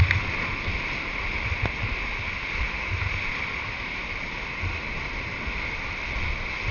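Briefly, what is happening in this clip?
Whitewater rushing steadily around a surfing kayak, heard right at the water's surface.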